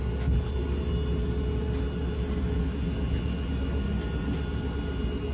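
Electric slide-out motors of a travel trailer running steadily as the dinette slide-out room extends: a low drone with a steady whine. One knock about half a second in.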